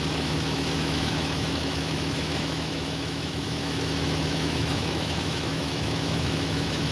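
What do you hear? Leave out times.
Motorcycle engine running steadily at cruising speed, with heavy wind rush over the microphone.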